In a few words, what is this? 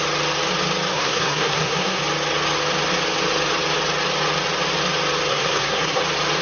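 sewing machine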